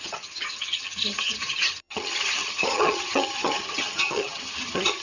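Onions and green chillies frying in hot oil in a pot, sizzling while a spoon scrapes and stirs them in repeated short strokes. The sizzle cuts out for a moment about two seconds in and comes back louder.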